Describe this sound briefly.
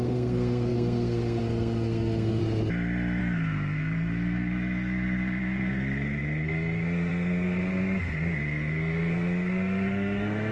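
Triumph Street Triple's inline three-cylinder engine pulling hard under way, its pitch climbing in each gear and dropping back at upshifts several times, with steady wind and road noise.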